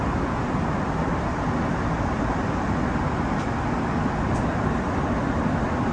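Steady cabin noise of a Boeing 777-300ER in cruise: an even rushing hum of airflow and engines, heaviest in the low end, with no change in level.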